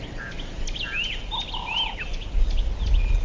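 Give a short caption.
Wild birds calling: many short, quick chirps and whistled notes throughout.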